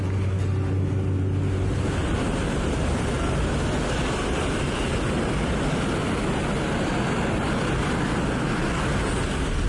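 Jump plane's engine droning steadily inside the cabin, then, about two seconds in, a loud rush of wind through the open door as the skydivers exit. Near the end it turns into heavy wind buffeting on the microphone in freefall.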